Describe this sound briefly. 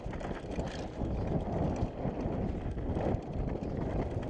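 Mountain bike descending a dirt singletrack: tyres rolling over dirt and roots with sharp knocks and rattles from the bike over bumps, under heavy wind noise on the microphone.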